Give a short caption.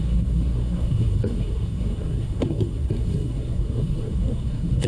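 Plastic access cover being pressed and fitted into a scooter's side panel: scattered light clicks and knocks.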